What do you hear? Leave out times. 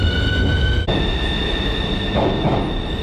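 Subway train running with the electric traction motors' whine rising in pitch as it picks up speed.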